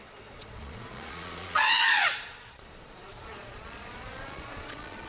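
An elephant trumpets once: a loud, brief blast about one and a half seconds in, rising then falling in pitch. A vehicle engine hums low underneath.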